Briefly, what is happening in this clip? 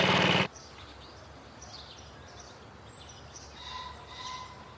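Small gasoline engine of a garden tiller running steadily under load as its tines churn through soil.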